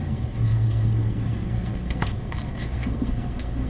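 Sleeved trading cards and rigid plastic top loaders being handled and stacked on a table: a few faint, scattered clicks and slides, over a low steady hum.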